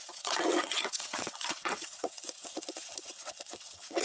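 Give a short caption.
Locking C-clamps being set and tightened on a knife handle's epoxy glue-up.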